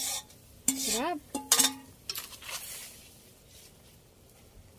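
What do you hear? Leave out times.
Metal slotted turner clinking and scraping against a pot and a wok as cooked crabs are tipped and stirred into coconut milk, with faint sizzling underneath.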